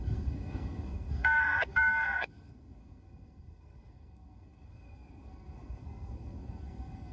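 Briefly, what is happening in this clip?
Freight train cars rolling past with a steady low rumble.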